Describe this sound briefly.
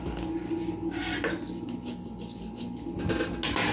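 A kitchen knife sawing and scraping through the rind of a large pumpkin, a run of short rasping strokes.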